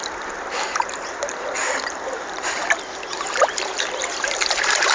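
Light splashing and water lapping as a dog paddles through a river beside a small wooden boat, with small splashes getting busier near the end.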